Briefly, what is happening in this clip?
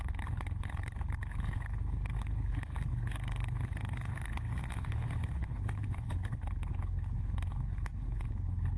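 ATV engine running steadily and loud while the quad is ridden along a dirt trail, heard from on board.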